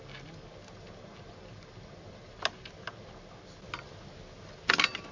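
Fishing tackle being handled by hand: a few light, separate clicks, then a short, louder clatter of clicks near the end.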